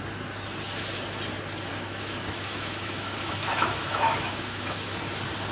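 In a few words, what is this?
dishes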